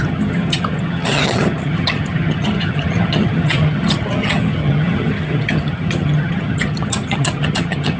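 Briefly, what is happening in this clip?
Close-up eating sounds of fish curry and rice eaten by hand: wet chewing, lip smacking and squishing of gravy-soaked rice, with many small clicks throughout, over a steady low hum.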